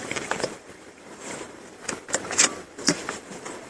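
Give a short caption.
Metallic clicks of an air rifle's bolt being worked by hand.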